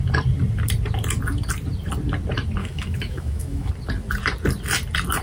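A person chewing fast food close to the microphone: faint, irregular crunchy clicks of chewing, with a bite into a french fry near the end.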